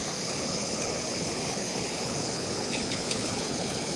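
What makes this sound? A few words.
camp stove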